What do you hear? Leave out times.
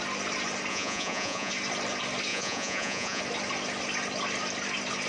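Aquarium water circulation: a steady rush of splashing water from the tanks' filtration, with a steady low hum underneath.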